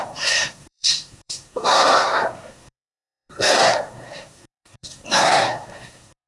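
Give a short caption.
A person breathing hard from exertion during a workout.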